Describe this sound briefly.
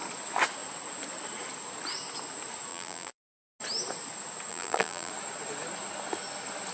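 Outdoor ambience of a steady, high insect drone.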